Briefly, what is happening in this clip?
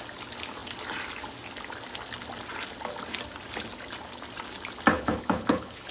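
Pork and chicken adobo simmering in a granite-coated pan: a steady bubbling sizzle with scattered pops.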